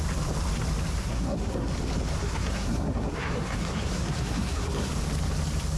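Fishing boat's engine running with a steady drone, with wind buffeting the microphone.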